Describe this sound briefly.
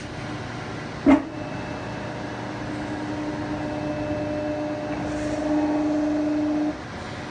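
Pneumatic welding machine for PE sprinkler-irrigation pipe working through its cycle over a steady workshop drone.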